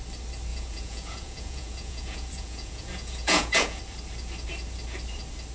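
Two quick, sharp taps or knocks about a quarter second apart, a little under three and a half seconds in, over a steady low hum.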